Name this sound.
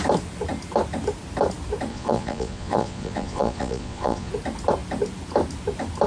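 waving cat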